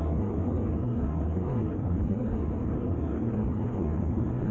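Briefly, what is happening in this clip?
Personal watercraft engine running steadily at speed: a constant drone with no change in throttle, over the rush of spray and wind.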